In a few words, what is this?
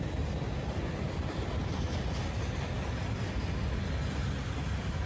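train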